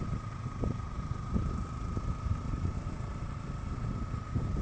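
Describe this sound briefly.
A vehicle's engine running while driving along a road, heard as a steady low rumble with a constant thin whine above it.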